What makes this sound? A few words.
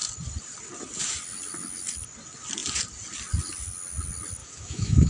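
cow grazing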